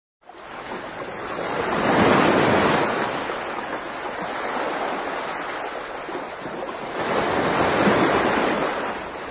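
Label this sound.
sea waves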